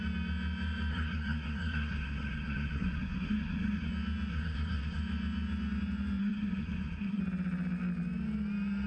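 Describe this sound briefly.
Quadcopter's electric motors and propellers whining steadily, heard up close from the drone's own onboard camera, with a low fluttering rumble underneath.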